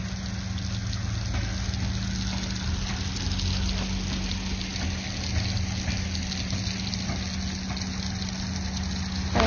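Rain-curtain fountain: many thin streams of water falling onto a bed of stones, making a steady splashing hiss. A steady low hum runs underneath.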